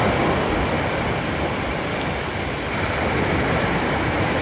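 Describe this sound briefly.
Small waves breaking and washing up a flat sandy beach.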